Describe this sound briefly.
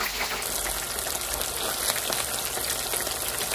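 Battered shrimp deep-frying in hot oil in a frying pan: a loud, dense sizzle.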